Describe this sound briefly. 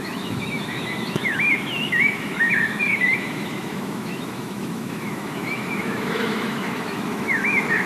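White-tailed eagle chick calling.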